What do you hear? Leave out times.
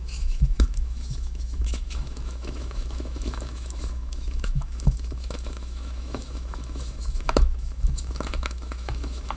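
Blocks of dyed gym chalk crushed and crumbled by hand in a plastic tub. They give irregular crisp crunches and crackles.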